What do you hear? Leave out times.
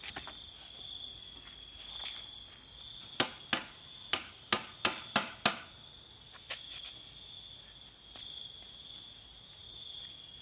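Hammer blows on a bamboo frame being assembled.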